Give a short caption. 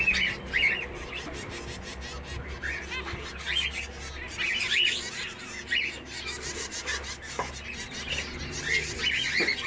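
A flock of zebra finches calling with many short, overlapping chirps, one after another, with no pause.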